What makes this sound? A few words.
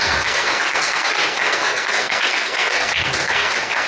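applause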